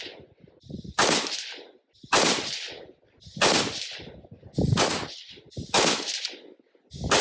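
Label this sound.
rifle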